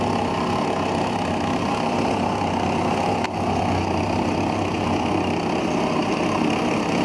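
Pneumatic impact wrench running steadily as it turns the threaded rod of a coil-spring compressor, squeezing a front suspension spring, with a brief dip about three and a half seconds in.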